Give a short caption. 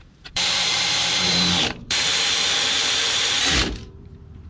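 Milwaukee cordless power tool running in two bursts with a short break between them, driving a fastener on the front steering knuckle.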